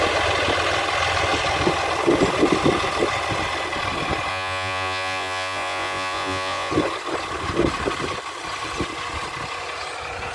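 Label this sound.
tractor engine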